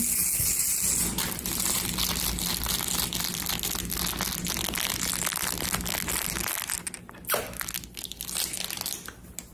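Plush baby rattle with a clear plastic bead ring shaken and handled close to the microphone: beads rattling in fast, dense clicks, dropping to a few separate shakes about seven seconds in and stopping shortly after nine seconds.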